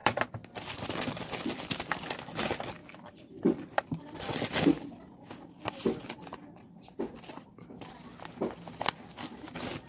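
Plastic packaging crinkling and rustling as hands unwrap and handle small tool-kit items, with paper sheets rustling and irregular small clicks and knocks.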